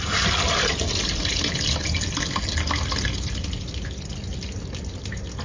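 Water and soaked mung beans pouring from a bowl into a stainless steel mesh colander, splashing and draining into the steel bowl beneath. It is loudest at first and slowly tapers off. The water is rinsing the loosened hulls off the beans.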